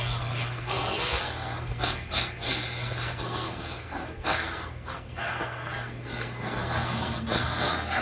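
A person breathing heavily in repeated gasping breaths, with soft footfalls of socked feet on rug and tile, over a low steady hum.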